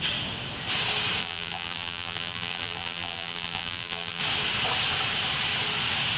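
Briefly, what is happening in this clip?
Shower running.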